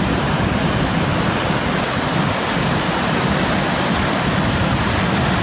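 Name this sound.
ocean waves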